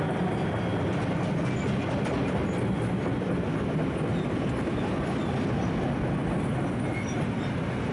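Freight wagons of a long freight train rolling past close by: a steady, loud rumble and clatter of wheels on the rails, with a few faint, short high squeaks.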